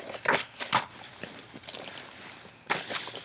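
Two sharp clicks of items being handled, about half a second and a second in, then crinkling and rustling of purple metallic tinsel from about three seconds in as it is pulled out of a bag.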